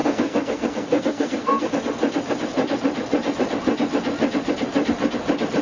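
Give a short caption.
Steam locomotive Bello working along the line, with a fast, steady exhaust beat over the hiss of steam and the clatter of the train.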